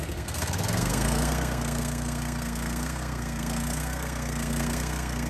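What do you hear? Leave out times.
Champion 100485 EFI portable generator's engine started on its electric push-button: the starter cranks briefly.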